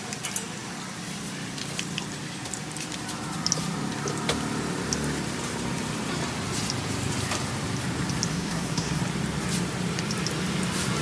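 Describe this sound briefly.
Hot oil sizzling and crackling in a large wok of deep-frying potato and mung bean fritters, with scattered sharp pops.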